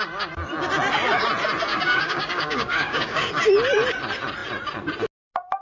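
Overlapping, high-pitched giggling and snickering laughter from several voices, stopping abruptly about five seconds in.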